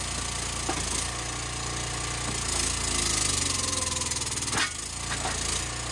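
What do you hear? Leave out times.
A small engine running steadily at idle.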